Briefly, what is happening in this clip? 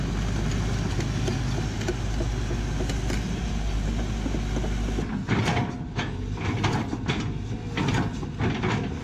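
Sany SY215C crawler excavator working, its diesel engine running steadily.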